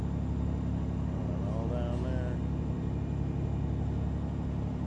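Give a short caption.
Straight-piped Caterpillar diesel of a Peterbilt semi running as the truck pulls forward.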